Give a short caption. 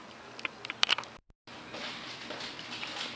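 Handling noise.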